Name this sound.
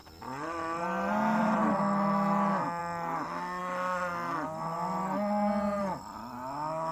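cattle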